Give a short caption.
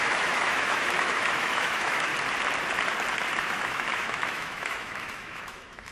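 Audience applauding steadily in a concert hall.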